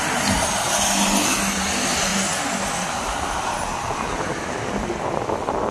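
Road traffic on a multi-lane city avenue: motorcycles and cars passing, with a steady engine note in the first couple of seconds over a continuous rush of tyre noise.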